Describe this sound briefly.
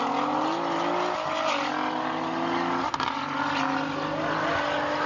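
Two Nissan GT-Rs, an R32 Skyline and an R35, accelerating hard together in a roll race.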